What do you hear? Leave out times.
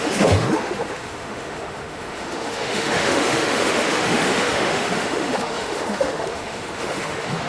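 Waves breaking and washing ashore.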